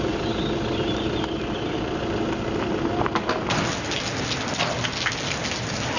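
Rain falling steadily, with many short sharp drop hits. About three and a half seconds in it gets louder and brighter.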